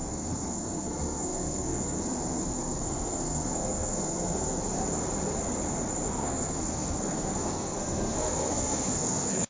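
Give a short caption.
Steady rush of air with a high whine from a parked Boeing 777-200's running systems, its cabin air conditioning fed by the auxiliary power unit.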